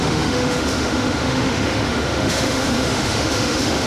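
Steady mechanical hum and hiss of factory machinery with a faint steady tone. The hiss grows brighter about two and a half seconds in.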